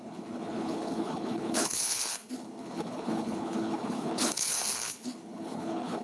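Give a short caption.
MIG welder laying spot welds one by one along a lap joint in auto body sheet metal.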